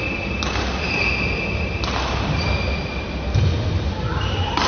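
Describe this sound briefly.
Badminton rackets striking the shuttlecock in a rally.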